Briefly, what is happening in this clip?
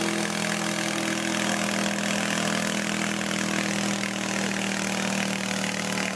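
Modified lawn tractor engine running hard under load while pulling a weight-transfer sled, a loud, steady engine note that holds its pitch.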